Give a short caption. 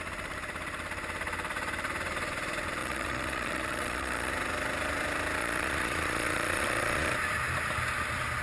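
Go-kart engine heard from on board the kart, its pitch rising and falling with the throttle.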